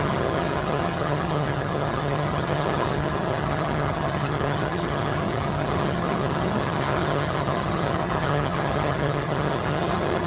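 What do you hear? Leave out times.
Ransomes Frontline 728D ride-on mower's three-cylinder Perkins diesel running steadily under load while the mower deck cuts grass, heard loud and close from the driver's seat.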